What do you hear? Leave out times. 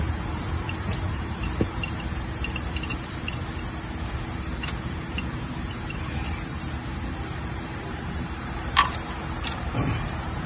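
Steady high-pitched insect chorus, with a few faint knocks and taps.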